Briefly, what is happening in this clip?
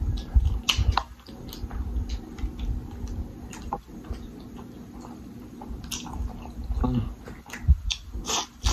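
Close-miked chewing and wet mouth sounds of a person eating lobster claw meat and seafood boil in butter sauce, with scattered short clicks as fingers handle the food.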